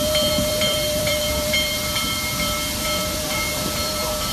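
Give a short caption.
Union Pacific Big Boy No. 4014 steam locomotive blowing its chime whistle, several notes at once, in long blasts with two short breaks.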